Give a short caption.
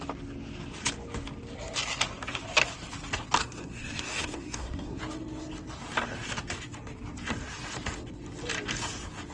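Paper pages of a handmade junk journal being turned and handled by hand: repeated soft paper rustles and crinkles with light taps and flicks.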